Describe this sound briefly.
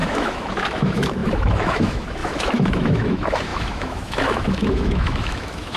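Several canoe paddles dipping and splashing in the water with irregular strokes, with wind rumbling on the microphone.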